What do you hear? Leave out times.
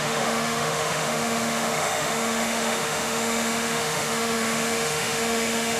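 Finn bark blower running steadily, its engine and blower holding an even pitch as they push material through the hose to fill a filter sock.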